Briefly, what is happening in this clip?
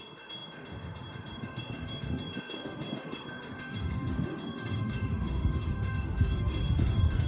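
Train approaching: a low rumble builds steadily louder, under several steady high ringing tones and a fast, even ticking.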